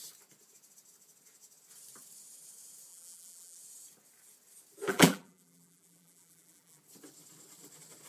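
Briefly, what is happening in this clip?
Futaba RBT-1 humanoid robot's servo motors whirring in several bursts of high-pitched buzz as it moves through its routine.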